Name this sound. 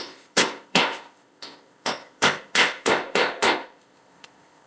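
hammer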